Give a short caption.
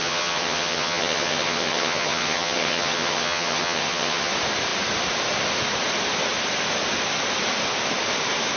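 Waterfall pouring steadily: a constant, unbroken rush of falling water.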